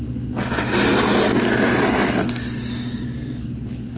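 Folding pocketknife blade slitting the packing tape along the seam of a cardboard shipping box. The cut starts about half a second in and lasts about two seconds.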